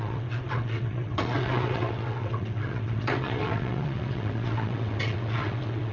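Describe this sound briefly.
Metal spatula scraping and clinking against a metal pan as it presses through and cuts soft glass noodles in broth. There are a few sharper clinks of metal on metal, over a steady low hum.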